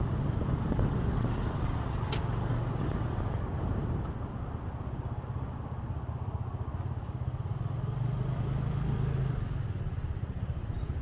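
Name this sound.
motorcycle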